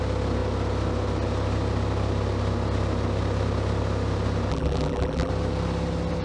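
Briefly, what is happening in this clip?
A giant home-built transparent-cone subwoofer playing a steady 34 Hz sine wave, heard as a loud, steady low hum with overtones. The tone sits at the room's resonant frequency, so the windows are rattling like crazy, a dense buzzing over the hum.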